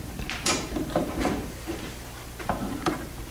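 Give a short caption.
A clamp being set and tightened on glued wooden boat timbers: scattered clicks and knocks of metal and wood, irregular and spaced through the whole stretch.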